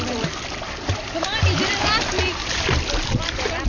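A child swimming in a pool, splashing with arm strokes and leg kicks, with a few sharper slaps of hands on the water; voices talk in the background.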